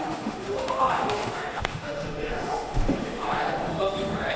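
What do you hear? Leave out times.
Indistinct voices talking over a horse walking on the soft dirt footing of an indoor arena, its hooves thudding now and then.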